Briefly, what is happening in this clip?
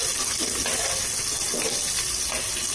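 Chopped onions sizzling as they drop into hot oil with whole spices in an aluminium pressure cooker, with about five short scraping knocks of a wooden spatula pushing them off a wooden chopping board.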